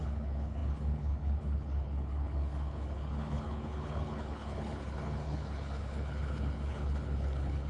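Steady low mechanical hum, like a motor or engine running, with the soft hoofbeats of a horse cantering on arena sand.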